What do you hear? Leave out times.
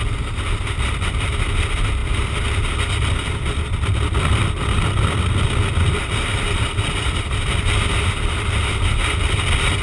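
Motorcycle cruising at highway speed: steady wind rush buffeting the bike-mounted microphone, over the engine's drone and tyre noise.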